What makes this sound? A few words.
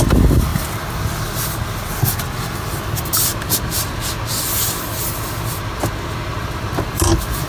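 handling noise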